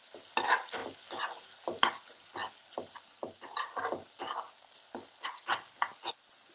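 Metal spoon stirring and scraping a masala of tomato and spices sizzling in mustard oil in a kadhai, at about two strokes a second. The strokes stop near the end. The masala is being fried (bhuna) in the oil.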